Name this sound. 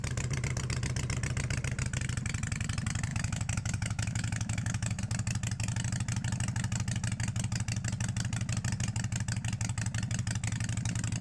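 motorcycle engine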